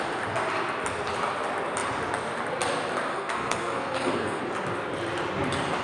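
Table tennis balls clicking off bats and tables, several games at once, in a quick irregular patter of sharp clicks. A constant hum of hall noise and murmur lies beneath, echoing in a large sports hall.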